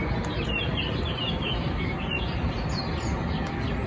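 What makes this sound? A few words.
birds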